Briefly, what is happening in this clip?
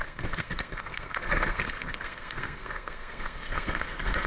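Rattling, knocking and crunching of a camera carried fast over a rough dirt forest track.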